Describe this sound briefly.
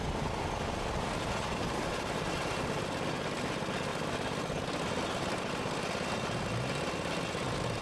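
Go-kart engine running hard while the kart is driven at speed, heard from the driver's seat.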